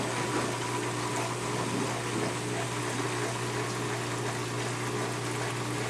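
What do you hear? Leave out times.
Reef aquarium's water circulation running: steady bubbling and trickling water over a low, steady pump hum.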